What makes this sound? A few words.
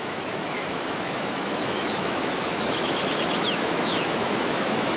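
river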